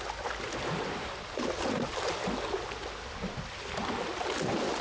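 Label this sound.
water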